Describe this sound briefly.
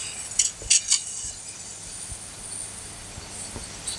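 Fiber laser cutting 12.5 mm mild steel with oxygen assist gas: a steady hiss with scattered crackling and spitting from the sparks and molten slag.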